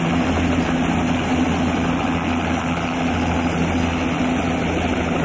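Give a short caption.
Bell 206B-3 JetRanger III crop-spraying helicopter in low flight.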